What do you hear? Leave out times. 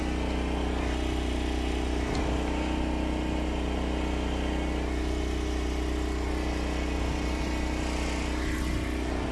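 A steady, unchanging engine-like drone with a deep rumble beneath it.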